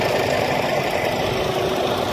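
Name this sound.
truck engine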